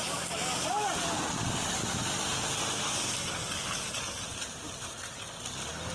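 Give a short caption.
A vehicle's engine running and revving in stretches as it is pushed out of mud, with people's voices calling out now and then and wind buffeting the microphone.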